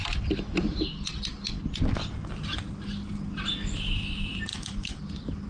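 Irregular sharp metallic clicks and taps of a wrench on a crowfoot adapter being hooked onto, turned on and reset on the injector line nuts of a P-pump Cummins, over a faint steady low hum. A short high chirp comes about four seconds in.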